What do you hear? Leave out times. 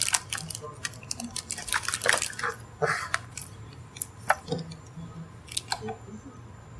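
Irregular crisp clicks, crackles and snips of LMR-195 coaxial cable being stripped and trimmed by hand with cutters.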